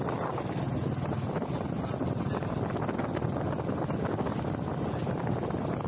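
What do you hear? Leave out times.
Engine of a motorized outrigger boat (bangka) running steadily under way, with water splashing along the hull and outrigger.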